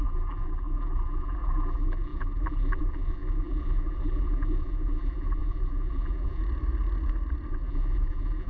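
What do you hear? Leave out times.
Steady low rumble of wind buffeting and tyre noise on a handlebar-mounted camera while riding a bicycle along town streets.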